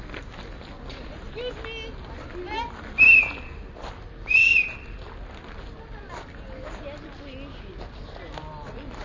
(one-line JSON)
{"title": "Athens, Acropolis - limestone", "date": "2015-11-06 11:30:00", "description": "(binaural) steps of tourists on a crushed limestone make a crunching sound. it's a very distinct sound for the Acropolis. a woman goes over the rope in the restricted area and gets spotted by one of the guards. (sony d50 + luhd pm-01bin)", "latitude": "37.97", "longitude": "23.73", "altitude": "141", "timezone": "Europe/Athens"}